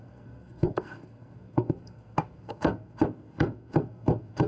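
Chinese vegetable cleaver chopping garlic on a wooden cutting board: sharp knocks of the blade striking the board as the cloves are minced. The chops begin about half a second in and quicken into a steady rhythm of about three a second.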